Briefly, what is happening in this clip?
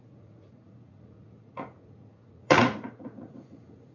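Water in a plastic bowl being stirred with a plastic stick to mix in a white powder, swishing with a quick run of small clicks.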